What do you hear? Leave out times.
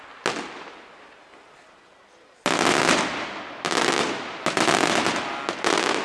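Aerial firework shells bursting overhead.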